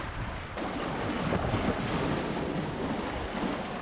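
Sea waves surging and splashing between the rocks of a breakwater, with wind buffeting the microphone.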